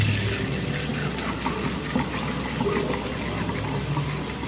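Water running from a kitchen tap into a white bowl held under it, filling the bowl, steady throughout.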